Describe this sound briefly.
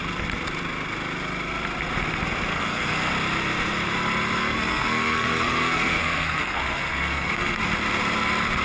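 Go-kart engine heard from on board, its pitch climbing over and over as it accelerates and falling back between climbs.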